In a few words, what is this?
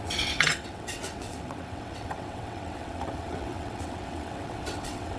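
spoon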